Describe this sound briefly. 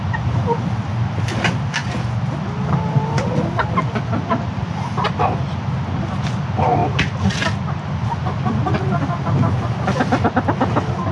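Hens clucking around a steel shovel that scrapes, scoops and throws dirt into a hole in the run, with many short sharp scrapes and knocks scattered through.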